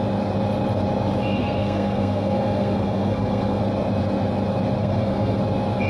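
Steady low electrical hum from a La Marzocco Linea Classic espresso machine as its coffee boiler heats toward the newly set temperature.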